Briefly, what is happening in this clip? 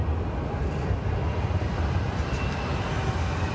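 Light rail train running past on street track: a steady low rumble of wheels on rails.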